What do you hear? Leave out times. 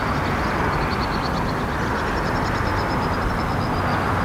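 Outdoor background of steady traffic noise with high chirps at times.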